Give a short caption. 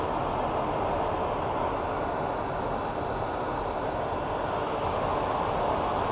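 Workshop dust collector running steadily, a constant rush of air and motor noise.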